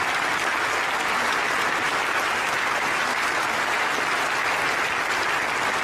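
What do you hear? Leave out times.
Large audience applauding steadily, a dense, even clatter of many hands that holds at one level throughout.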